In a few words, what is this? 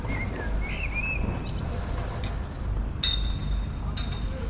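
bird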